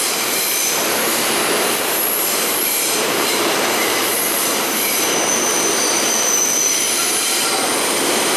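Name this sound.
subway train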